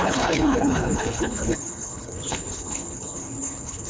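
Crickets chirping in a steady high trill. Voices and chatter die away over the first couple of seconds, and a few faint clicks sound.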